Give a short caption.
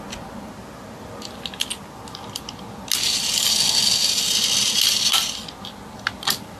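Plastic Plarail toy train cars being handled.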